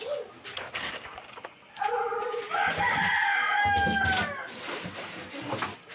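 A rooster crowing once, one long call of about two and a half seconds starting about two seconds in, rising and then held. A few light knocks come before it.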